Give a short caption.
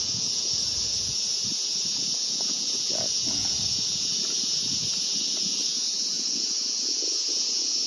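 Steady high-pitched shrilling of insects.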